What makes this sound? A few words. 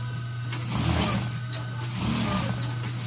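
sewing machine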